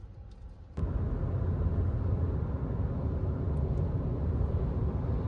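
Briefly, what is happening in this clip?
Road and engine rumble inside a moving car's cabin. It fades gradually as the car slows for a toll plaza, with a couple of sharp clicks.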